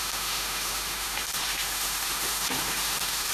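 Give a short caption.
Folded flour-dough pastries deep-frying in hot oil: a steady sizzle with many small crackles and pops.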